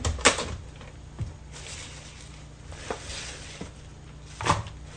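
Rustling of salad greens being picked out by hand from a clear plastic clamshell container, with a few sharp clicks and knocks of the plastic being handled. The loudest knock comes near the end.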